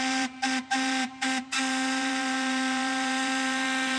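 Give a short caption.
Boat horns sounding across the harbour.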